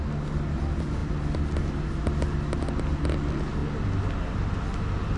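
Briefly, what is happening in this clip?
A steady low engine hum.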